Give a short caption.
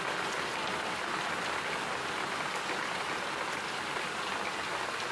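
Thunderstorm rain falling steadily, an even hiss, with a few sharp ticks of drops striking.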